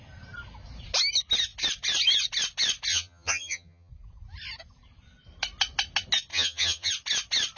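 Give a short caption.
Rose-ringed (Indian ringneck) parakeets squawking.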